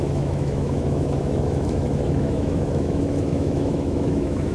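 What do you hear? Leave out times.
High-speed passenger ferry running at speed: a steady low engine hum with the rush of water from its bow wave and wake.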